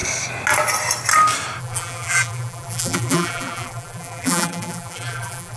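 A few separate clinks and knocks of crockery and serving utensils as a ceramic dish is uncovered and food is plated, one short ringing clink about a second in and a louder knock about four and a half seconds in.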